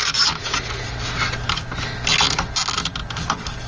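Nylon cable tie being pulled through its lock around a wiring bundle, giving irregular short scratchy zips, with fingers rubbing on the plastic and wires.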